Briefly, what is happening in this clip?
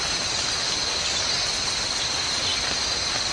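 Steady, high-pitched chorus of insects, unbroken and unchanging, with a few faint short chirps here and there.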